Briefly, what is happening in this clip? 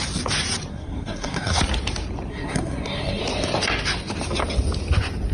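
Paper pages of a hardback book being flipped and handled, rustling and rubbing.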